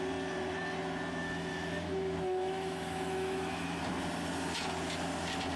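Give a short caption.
Skid steer loader engine idling.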